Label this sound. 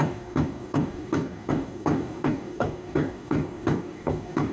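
mallet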